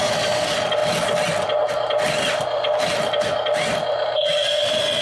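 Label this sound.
RC loader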